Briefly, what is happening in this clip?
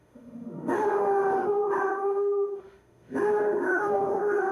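Dogs howling: basset hounds howling from a TV speaker, with a doodle howling along.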